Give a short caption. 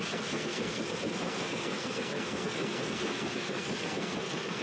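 Freight train of tank cars rolling through a grade crossing: steady, loud noise of steel wheels on the rails with a clickety-clack over the rail joints.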